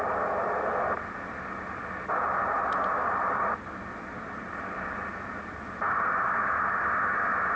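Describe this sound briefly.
ICOM IC-725 HF transceiver receiving band noise on 20 metres in single sideband.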